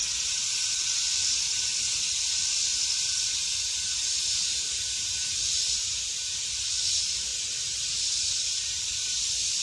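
Compressed air hissing steadily through an air chuck held on a pickup's front tire valve stem as the tire is aired up.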